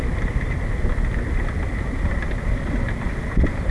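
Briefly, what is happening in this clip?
Wind rumbling on an action camera's microphone.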